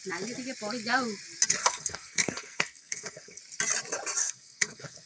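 Metal spatula scraping and knocking against a metal kadai in quick irregular strokes as chowmein noodles are stirred and fried, over a light sizzle of the hot oil.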